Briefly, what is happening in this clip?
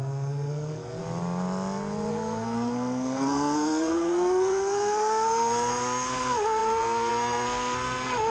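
Motorcycle engine at track speed. The revs sit low through a corner.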